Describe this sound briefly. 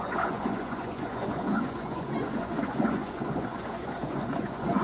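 Water running and trickling steadily into the beavers' pool, with irregular louder gurgles.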